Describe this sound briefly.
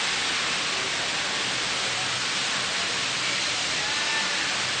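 Steady loud rushing noise, unbroken and even throughout.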